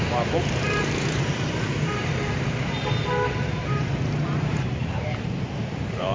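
Steady street traffic of passing motorbikes, with short horn toots about a second in and again around three seconds.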